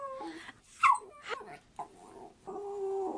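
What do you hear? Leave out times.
Shetland Sheepdog howling.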